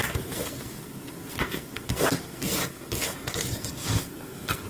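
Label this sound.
plastic bag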